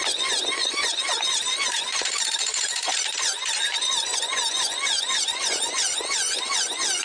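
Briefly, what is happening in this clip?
Continuous dense, high-pitched chirping and squeaking.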